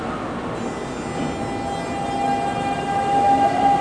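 Seibu 6000 series electric train pulling away from the platform. Its inverter-driven traction motors whine on a steady tone with many overtones, then the whine rises in pitch and grows louder near the end as the train gathers speed.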